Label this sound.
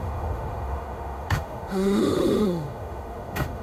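shovel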